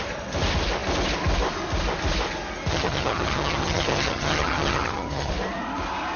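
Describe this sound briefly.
Rapid, overlapping handgun fire from several shooters, a dense volley of shots.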